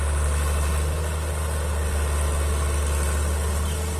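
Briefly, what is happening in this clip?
Hitachi EX100WD wheeled excavator's diesel engine running steadily while the machine digs, its level rising and dipping a little as the boom, arm and bucket work.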